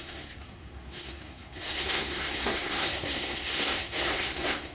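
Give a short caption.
Plastic wrapping rustling and crinkling as a tightly packed bundle of clothes is pulled open by hand.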